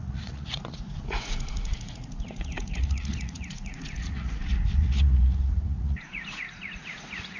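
A songbird repeats a quick series of down-slurred chirps over a low rumble. The rumble grows louder and then cuts off abruptly about six seconds in. A few soft knocks come from PVC pipe being handled in its coupling.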